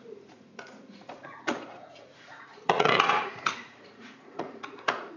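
Plastic parts of a Krups XP7200 bean-to-cup espresso machine being handled as its bean hopper lid and container are lifted off the top: a series of sharp clicks and knocks, with one louder rattling scrape lasting under a second just past the middle.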